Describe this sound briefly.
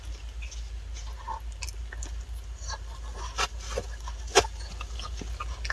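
Miniature Pinscher biting and chewing a homemade baked dog treat: small, irregular crunches and wet chewing clicks.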